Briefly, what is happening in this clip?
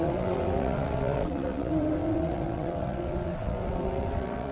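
A cammed V8 pickup truck's engine pulling hard through a loud Corsa Extreme equal-length exhaust with no resonators, heard from inside the cab. The engine note climbs steadily in pitch with two brief breaks.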